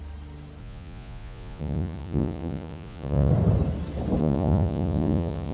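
Thunder rumbling: it breaks in about one and a half seconds in and grows heavier a second or so later, with rolling swells.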